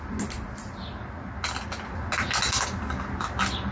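Peel-off sealed lid of a small plastic sauce dip pot being picked at and pulled back: a few light clicks at first, then runs of crinkly crackling from about halfway in.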